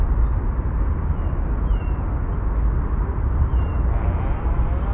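A steady low ambient rumble with a few faint, short high chirps, and wavering tones coming in near the end.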